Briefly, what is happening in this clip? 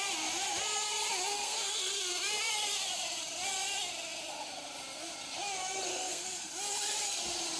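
Small two-stroke nitro engines of 1/8-scale RC trucks, high-pitched, repeatedly revving up and dropping back as the drivers work the throttle through the turns.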